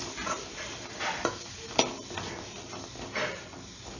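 Shallots sizzling as they sauté in oil in a metal kadai, with a steady hiss, while a metal spatula stirs them, scraping and clinking against the pan several times.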